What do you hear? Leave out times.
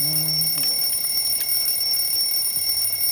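Twin-bell mechanical alarm clock ringing loudly and without a break.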